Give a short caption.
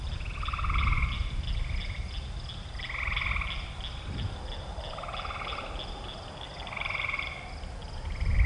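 A chorus of frogs calling.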